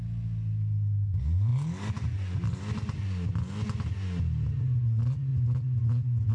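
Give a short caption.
Peugeot 306 1.6-litre four-cylinder petrol engine heard at the tailpipe, idling and revved in short blips several times, each rev rising and falling back to a steady idle.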